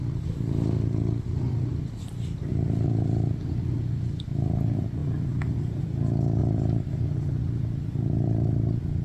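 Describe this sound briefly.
Tuxedo cat purring steadily, close up.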